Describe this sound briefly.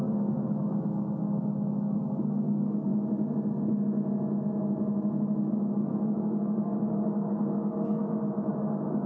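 Large 60-inch symphonic gong sounding in a continuous, sustained wash of many overlapping tones, strongest low in pitch, with no separate strikes standing out and the sound swelling and easing slowly.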